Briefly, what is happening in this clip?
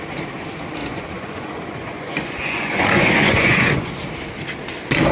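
Steady hum inside a Toshiba traction service elevator car.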